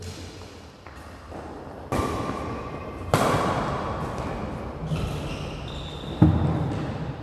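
Badminton rackets striking a shuttlecock in a rally: three sharp hits, the middle one the loudest, each ringing on in the echo of the hall. A short high squeak comes between the second and third hits.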